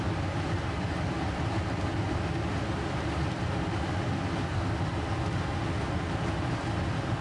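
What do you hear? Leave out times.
Biosafety cabinet's blower fan running: a steady rushing noise with a low hum that does not change.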